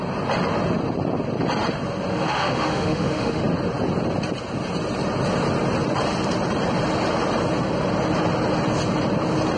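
Komatsu PC200F forestry harvester's diesel engine and hydraulics running under load while its 370E harvester head works a eucalyptus stem at the stump. There are a few sharp cracks in the first three seconds, and a steady hum comes in about seven seconds in. Wind buffets the microphone.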